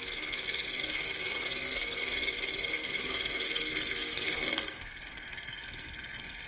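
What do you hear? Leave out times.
Mini mill spindle running with an end mill taking a light finishing cut across the top of a cast-iron box bed casting.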